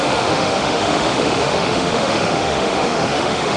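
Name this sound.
ocean surf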